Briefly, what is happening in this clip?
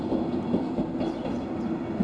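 A JR West 103-series electric train passing over a level crossing, its wheels clattering over the rail joints.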